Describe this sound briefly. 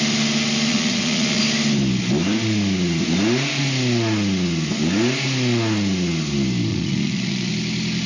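Daihatsu Gran Max 1.5's engine idling.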